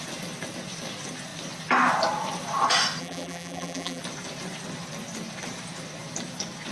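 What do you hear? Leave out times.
Chicken feet in thick, reducing adobo sauce sizzling softly in a pan.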